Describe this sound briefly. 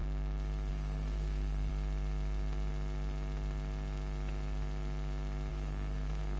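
Steady electrical mains hum.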